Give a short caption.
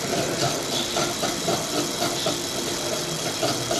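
Fiber laser marking machine running while it colour-marks stainless steel: a steady hum with a fast, uneven buzzing chatter as the beam traces the design.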